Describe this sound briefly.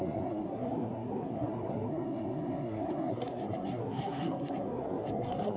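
Steady road and tyre noise of a car driving at highway speed, heard from inside the cabin.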